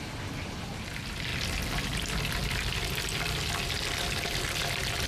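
Battered chicken deep-frying in hot oil in a cast-iron skillet: a dense, steady crackle and sizzle that sets in about one and a half seconds in.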